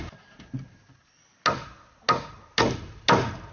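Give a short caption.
Hammer driving nails into rough wooden fence planks.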